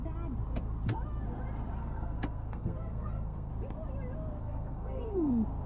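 Volkswagen Beetle's 1.6-litre four-cylinder petrol engine idling, heard inside the cabin as a steady low hum. A few sharp clicks come in the first few seconds.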